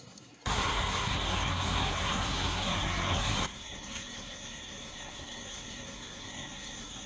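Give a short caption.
Parked buses' diesel engines idling with a steady drone.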